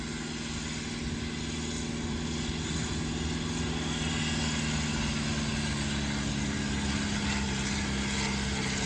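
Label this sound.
tractor engine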